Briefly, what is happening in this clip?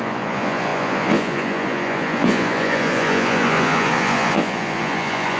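Fireworks bursting: six sharp bangs spaced irregularly.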